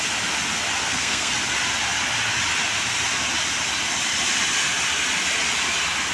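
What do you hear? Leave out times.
Steady rushing hiss of heavy rain, with the swish of cars and motorbikes driving through standing water on a flooded road.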